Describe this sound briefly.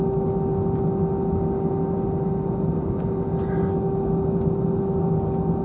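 Steady cabin noise inside an Airbus A321, its CFM56 engines running at low, even power with a constant hum over a low rush of air, and a few faint clicks.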